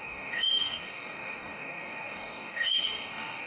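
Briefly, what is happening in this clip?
Night animal calls.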